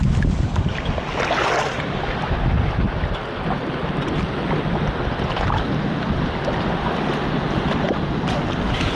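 Wind buffeting the microphone over moving shallow water, with a steady low rumble. There are two brief rushes of water, about two seconds in and near the end.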